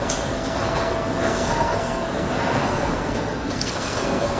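Car assembly-line machinery running: a steady mechanical rumble and hum, with a few short, high hisses scattered through it.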